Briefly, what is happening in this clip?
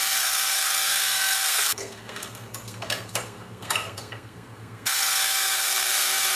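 Portable band saw cutting through the steel arm of a scissor car jack.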